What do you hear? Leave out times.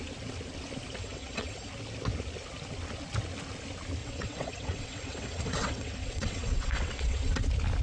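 A hoe chopping into dry, stony soil.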